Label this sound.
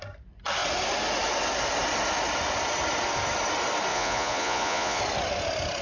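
mitre saw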